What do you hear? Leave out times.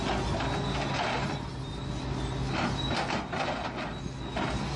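Hitachi Zaxis 240 tracked excavator's diesel engine running steadily.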